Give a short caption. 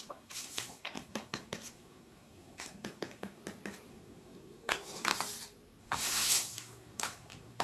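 Glossy catalogue pages handled by hands with long nails: quiet, close paper rustling and crinkling as pages are turned and rubbed, with many short clicks and scratches.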